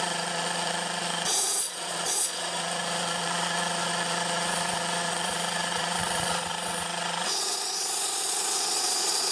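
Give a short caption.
Electric motor on a variable frequency drive running steadily and turning a Sanden compressor through a V-belt and pulley, a continuous hum with several steady whining tones.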